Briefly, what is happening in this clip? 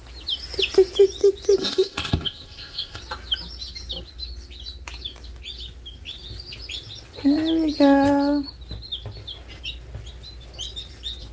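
Week-old chicks peeping continuously, a stream of rapid, short, high-pitched cheeps from several birds.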